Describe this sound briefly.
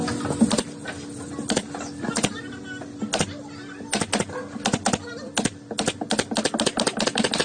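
Brad nail gun firing into pine strips.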